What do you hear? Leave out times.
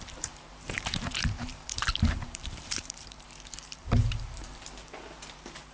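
Homemade slime being squished and pulled by hand, giving scattered short sticky clicks and crackles.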